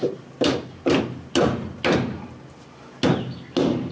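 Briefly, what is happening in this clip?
A hammer driving nails into wooden trim boards over plastic lattice.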